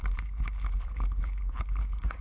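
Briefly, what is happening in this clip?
Mountain bike ridden down a dirt forest trail, heard from an on-board camera: a constant deep wind rumble on the microphone, with irregular rattling and clattering from the bike over the rough ground.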